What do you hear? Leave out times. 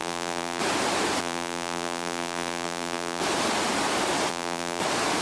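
Whitewater rapids rushing: a loud, steady, unbroken roar of churning river water.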